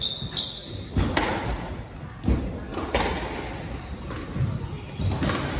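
Squash ball struck by rackets and hitting the court walls several times, each sharp crack echoing in the court. Brief high squeaks from shoes on the wooden floor come near the start and again past the middle.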